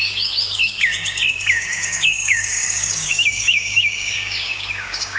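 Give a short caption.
Many small birds chirping and singing, with short overlapping high calls and quick glides that run on without a break.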